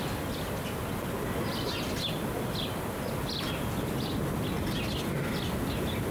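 Small birds chirping on and off in short calls over steady outdoor background noise.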